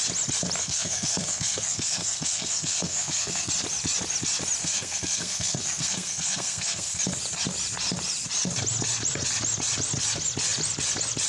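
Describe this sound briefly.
Electric balloon pump blowing air into a balloon: a continuous hissing rush of air with a fast, even pulsing.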